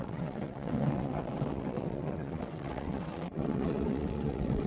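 Wind buffeting the microphone on a moving chairlift: a loud, irregular low rumble. About three and a half seconds in it breaks off for an instant and comes back louder.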